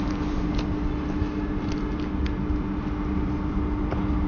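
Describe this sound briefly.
Electric locomotive standing ready to depart, its equipment running with a steady low hum and one constant tone.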